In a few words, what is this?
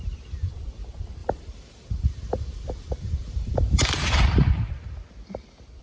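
rifle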